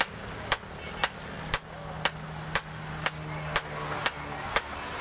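Two strikers' sledgehammers taking turns on hot leaf-spring steel held on a block anvil: sharp metal-on-metal strikes in an even rhythm, about two a second.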